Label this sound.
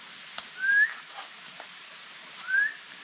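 whistle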